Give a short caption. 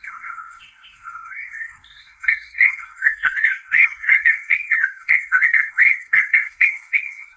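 Yellow-vented bulbul (trucukan) calling in long runs of quick, bubbling chattering notes.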